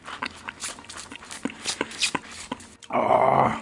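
Close-miked chewing of grilled corn on the cob: a run of crisp clicks and smacks from the kernels. About three seconds in, a loud, low, growling vocal groan lasting under a second.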